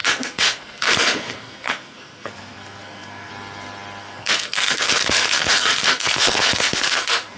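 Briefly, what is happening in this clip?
A gas torch flame hisses on hot metal. A few loud sharp pops follow.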